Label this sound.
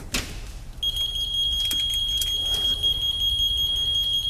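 timing buzz box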